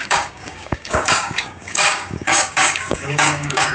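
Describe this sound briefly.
Knife chopping onions.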